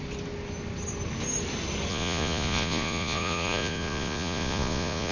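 Garbage compactor truck's engine running steadily at idle amid scooter traffic, with a few short high-pitched tones in the middle.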